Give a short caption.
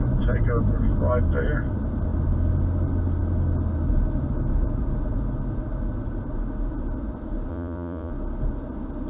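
BMW M240i's turbocharged inline-six heard from inside the cabin while driving the course.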